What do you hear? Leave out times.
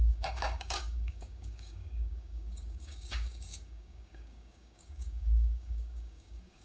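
Scattered clicks and taps from handling makeup, a plastic powder compact and a brush, over a low rumble of handling bumps.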